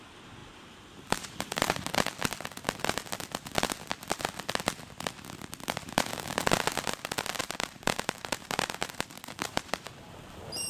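Ground fountain firework spraying with a steady hiss, then, about one and a half seconds in, breaking into dense rapid crackling that lasts until near the end. Just before the end a short high whistle, falling in pitch, begins.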